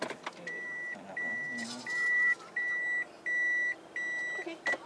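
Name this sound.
parking sensor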